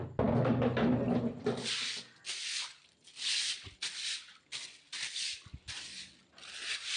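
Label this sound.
floor scrubbing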